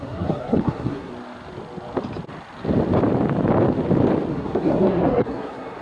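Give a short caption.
Gusty wind on the microphone outdoors, with a car going by on the road.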